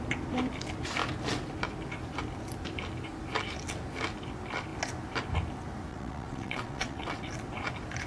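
A person biting into and chewing a crispy panko-breaded fish sandwich, with small irregular crunches throughout.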